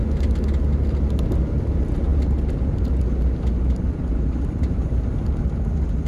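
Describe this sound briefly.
Steady low rumble of a car driving on a concrete road, heard from inside the cabin: engine and tyre noise.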